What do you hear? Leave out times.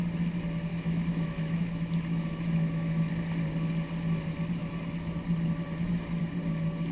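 Jet ski engine running at a steady cruise, one constant drone that holds its pitch, with water rushing along the hull.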